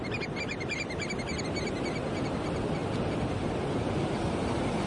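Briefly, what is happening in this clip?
Steady rushing of sea surf on the shore.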